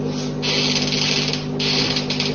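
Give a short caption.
Aquarium air pump running a sponge filter, humming steadily.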